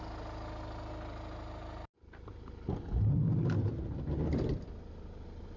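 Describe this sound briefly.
Hyundai Grand Starex van's engine idling steadily.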